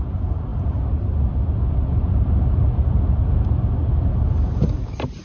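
Steady low rumble of road and engine noise heard inside a moving vehicle's cabin. It drops off suddenly about five seconds in, with a couple of faint clicks.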